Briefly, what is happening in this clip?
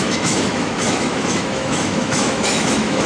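Electric locomotive-hauled double-deck passenger train rolling over the station throat's points and crossings, its wheels clattering steadily.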